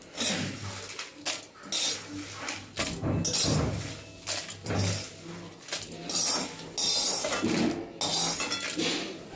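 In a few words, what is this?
ladle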